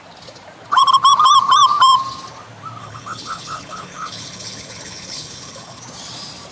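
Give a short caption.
Zebra dove (perkutut) cooing.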